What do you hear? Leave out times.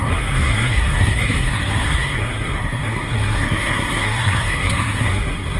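Steady rush of air flowing over the camera microphone of a paraglider in flight.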